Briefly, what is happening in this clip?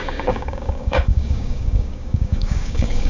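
Folding knives being handled and set down on a wooden board.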